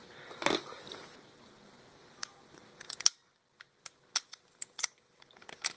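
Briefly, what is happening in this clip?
Small sharp clicks and knocks of a paintball gun being handled and taken apart by hand, as its metal parts and pins are worked loose.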